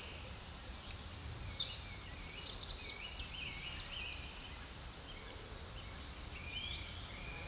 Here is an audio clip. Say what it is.
Soundscapes > Nature
orthoptères Field 2
Orthoptera - crickets, cicadas, grillons... - singing in a glade, 8PM, june 2025, Bourgogne. Birds in the background.
birds, bourgogne, cicadas, crickets, field-recording, insects, nature, Orthoptera, summer